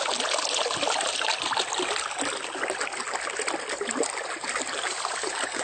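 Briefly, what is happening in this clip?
Small, shallow, clear stream trickling and babbling over a little pool.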